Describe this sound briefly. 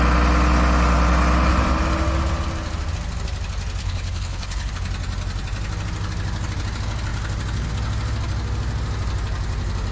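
Diesel engine of a Komatsu D41A crawler dozer running.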